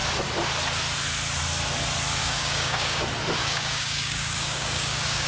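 Pressure washer spraying a fan jet of water from a wand against a brick wall: a steady hiss of spray with a steady low hum of the machine beneath.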